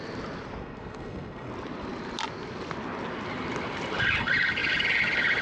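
Wind on the microphone over open water, with a single sharp click about two and a half seconds in; from about four seconds a spinning reel is cranked, a fast raspy whir of the line being retrieved after the cast.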